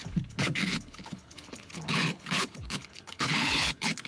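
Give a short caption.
Irregular scraping and crinkling from hands working foil-jacketed flexible duct and plastic coveralls overhead, as the loose duct is refitted onto its collar.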